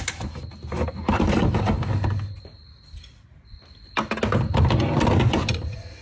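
Two bursts of knocks and thuds with a low rumble, the first from the start to about two and a half seconds in and the second from about four to six seconds in, with a faint steady high whine behind them.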